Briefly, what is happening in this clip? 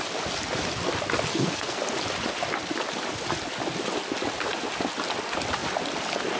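Horses wading through a shallow river: continuous splashing and sloshing of water around their legs, with the river's rush underneath.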